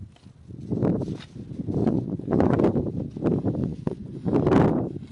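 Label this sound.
wind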